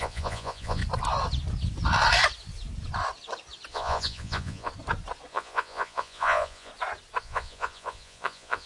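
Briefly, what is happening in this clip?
Free-ranging chickens at feeding.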